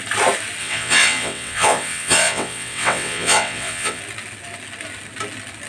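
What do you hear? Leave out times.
Metal slotted spatula scraping and tossing cooked rice around a kadhai in quick, irregular strokes as the rice is mixed into the fried tempering, over a light steady sizzle.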